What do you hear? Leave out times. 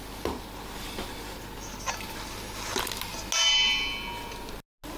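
A spoon knocking and scraping against a bowl as shredded wheat is stirred into melted butter and fudge.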